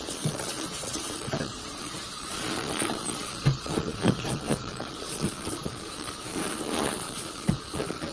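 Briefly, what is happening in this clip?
Tap water running steadily into a sink full of soapy lather.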